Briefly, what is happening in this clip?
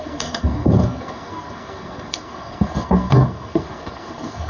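Cloth being handled on a table: rustling of the fabric and a few sharp knocks and bumps.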